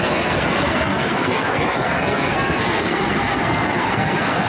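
Steady rushing of brown floodwater churning down a concrete creek channel, with a storm drain pouring into it, blended with the even hum of traffic on the nearby freeway.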